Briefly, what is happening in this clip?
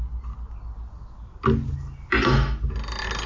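Metal clicks and knocks from the two-ball crank handle and gears of an 1890s Boynton & Plummer shaper as the handle is worked on its shaft.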